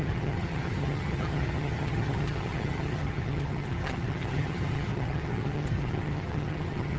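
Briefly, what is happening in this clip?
Cabin noise of a Boeing 777-300ER taxiing on the ground, heard from inside the passenger cabin: a steady low rumble from its GE90 engines at taxi power with a steady hum over it, and two faint clicks.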